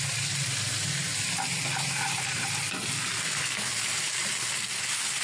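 Chicken pieces and sliced onions frying in oil in a pan, a steady sizzle, with a few faint clicks.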